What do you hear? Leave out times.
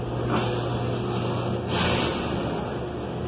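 A man sniffing and breathing out while tearful.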